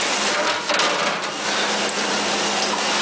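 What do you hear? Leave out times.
Wind-up mechanical alarm bells ringing under water in a sink.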